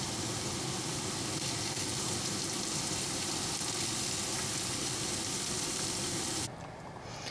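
Food sizzling in a frying pan over a gas camping stove, a steady sizzle that cuts off abruptly about six seconds in.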